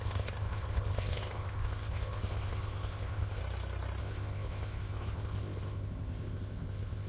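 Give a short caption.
Farm tractor's diesel engine running steadily with a low drone.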